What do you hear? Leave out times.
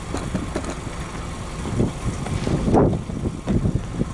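Subaru Legacy B4 2.5i's 2.5-litre flat-four (boxer) engine idling, heard at the tailpipe.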